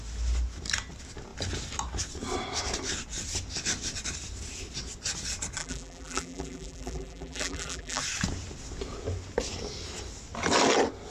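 Cloth rubbing and wiping over a motorcycle brake caliper: an irregular scratchy rustle of short strokes, with one louder brief rustle near the end.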